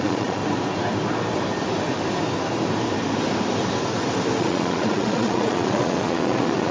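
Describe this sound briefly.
1930s NSW Railways heritage passenger carriages rolling past along a platform: a steady, even noise of steel wheels running on the rails.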